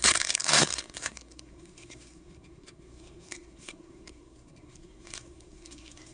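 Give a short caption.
Foil baseball card pack being torn open and crinkled by hand.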